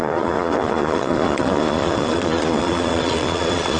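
Rolling rumble of an artillery explosion dying away, loudest at the start and fading over about two seconds into a steady low rumble.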